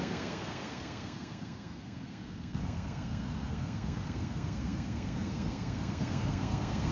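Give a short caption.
Ocean surf breaking on a sandy beach: a steady rush of water noise that swells as each wave breaks and washes up the shore.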